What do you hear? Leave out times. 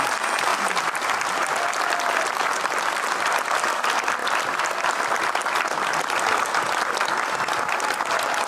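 Long, steady applause from a crowd, dense clapping that holds at an even level throughout.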